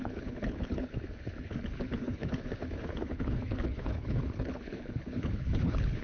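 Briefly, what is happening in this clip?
Wind buffeting the microphone over rumbling tyre noise from a bicycle being ridden, rising and falling in gusts.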